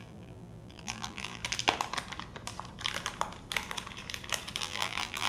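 Metallized anti-static bag being handled and opened by gloved hands: quiet, irregular crinkling and crackling of the plastic that starts about a second in.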